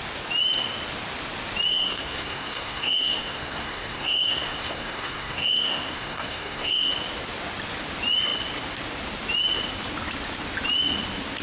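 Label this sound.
animal call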